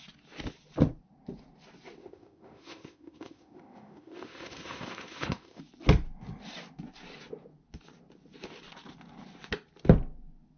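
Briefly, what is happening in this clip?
Paperback books being handled on a desk: covers and pages rustling as they are turned over and swapped, with four sharp knocks as books are picked up and set down.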